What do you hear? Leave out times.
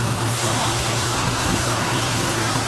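Mitsubishi Fuso Fighter truck's diesel engine idling steadily.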